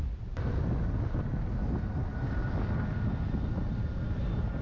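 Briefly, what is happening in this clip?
Wind buffeting the microphone, a dense low rumble.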